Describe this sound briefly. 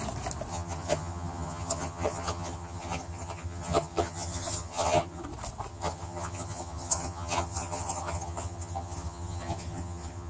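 Dwarf rabbits crunching and nibbling cabbage leaves: a dense run of small crisp crunches, clicks and rustles.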